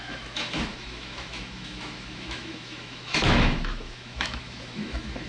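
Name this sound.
tableware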